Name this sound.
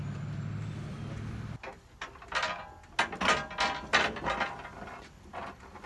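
cage cart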